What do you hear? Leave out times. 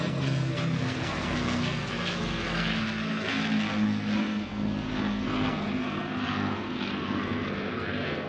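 Avro Lancaster's four Rolls-Royce Merlin piston engines droning in a low flypast.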